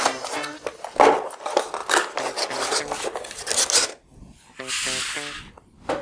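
Cardboard packaging being handled: an inner cardboard box is lifted out and set aside, with rubbing, scraping and knocks, the sharpest knock about a second in. Near the end comes a short scrape of paper sliding on the table.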